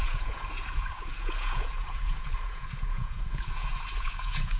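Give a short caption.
Water gurgling and sloshing with a steady low rumble, typical of a microphone working underwater.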